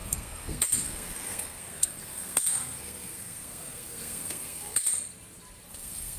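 Hammer striking the steel head tube and fork steerer of an old BMX bike: three sharp metallic knocks with a brief ring, plus a couple of lighter taps, as they try to drive out a fork seized by rust.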